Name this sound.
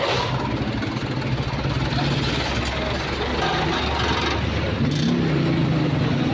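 traffic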